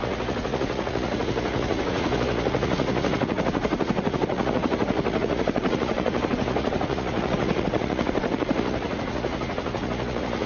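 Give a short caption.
Rotor aircraft whirring steadily, with a fast, even chop over a constant hum.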